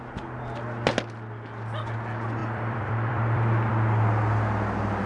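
Two quick sharp knocks about half a second in, padded sword strikes on a shield, then a steady low engine hum that grows louder.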